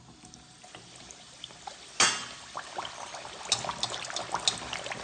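A bhatura of maida dough dropped into hot oil in a kadai and deep-frying: the oil sizzles and crackles, with a sudden loud burst of sizzle about one and a half seconds in and pops coming thicker toward the end.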